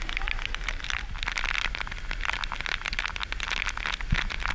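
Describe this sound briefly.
Heavy rain: dense, irregular ticking of raindrops striking the camera and its microphone, over a steady low rumble.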